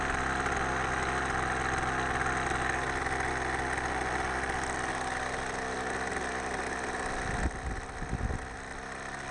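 RC trainer model airplane engine running steadily at idle, heard close up through a camera mounted on the plane, with a few low bumps from handling about two thirds of the way in.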